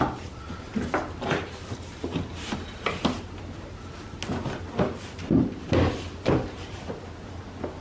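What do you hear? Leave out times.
Hard plastic air filter housing and intake duct being handled and pressed into place.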